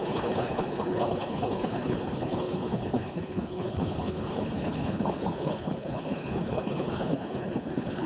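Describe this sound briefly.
Freight cars of a CSX train (tank cars, covered hoppers and boxcars) rolling past, their steel wheels rumbling and clicking rapidly on the rails without a break.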